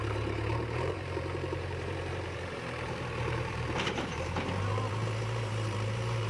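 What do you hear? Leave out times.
JCB 3DX backhoe loader's diesel engine running as the machine manoeuvres, its note stepping up and down in pitch a few times.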